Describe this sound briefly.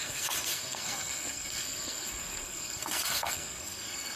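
Hand saw cutting wood in fast, even back-and-forth strokes.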